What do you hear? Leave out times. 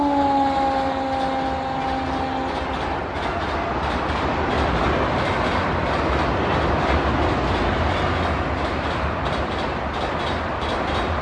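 Electric locomotive horn sounding as the train passes.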